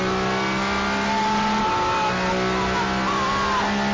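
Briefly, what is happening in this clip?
Lamborghini Essenza SCV12's naturally aspirated V12 engine at racing speed, heard from inside the cockpit. The engine note climbs under acceleration and falls back at each gear change and when lifting off for corners, several times over.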